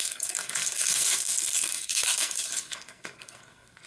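Paper and cardboard packaging of a small box of food coloring crinkling and tearing as it is opened by hand: a dense run of crackles with a sharp snap, dying away in the last second or so.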